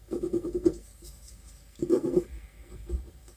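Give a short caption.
Mechanical pencil drawing on paper: faint scratchy strokes in a few bursts, ending in a run of quick short strokes.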